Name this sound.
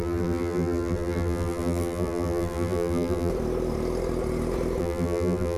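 motorcycle engine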